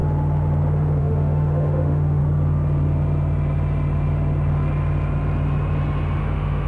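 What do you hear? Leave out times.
Concorde 001's Olympus 593 jet engines running as the aircraft taxis: a loud steady low rumble with thin turbine whines slowly rising in pitch.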